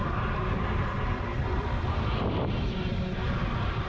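Wind rushing over the microphone of a camera moving along a paved path, a steady loud rumble with tyre noise on asphalt.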